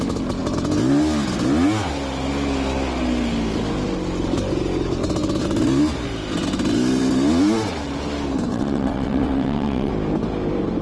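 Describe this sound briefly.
Honda CR500's single-cylinder two-stroke engine under way, revving up and down as the throttle is worked. Its pitch rises and falls many times, with sharp drops and climbs through gear changes.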